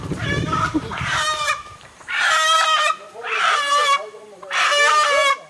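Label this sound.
chicken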